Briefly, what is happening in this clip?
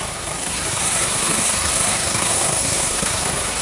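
Airbus H145 (EC145 T2) twin-turbine helicopter hovering low and slowly climbing: a loud, steady rotor and turbine sound with a high, steady whine above it.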